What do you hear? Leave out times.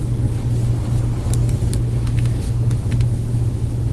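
Steady low hum with a rumble beneath it, like a room's air handler or fan, with faint scattered clicks on top.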